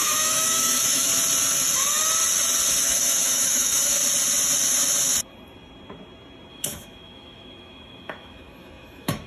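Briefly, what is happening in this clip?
Cordless drill drilling a hole in a brass bracket held in a 3D-printed jig.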